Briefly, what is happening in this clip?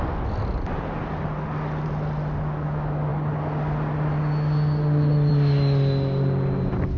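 Strong headwind rushing over the microphone on a bicycle ride.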